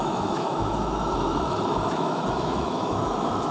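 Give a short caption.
Handheld propane searing torch burning at full flame against ribeye steaks on a griddle: a loud, steady rushing hiss that holds unchanged.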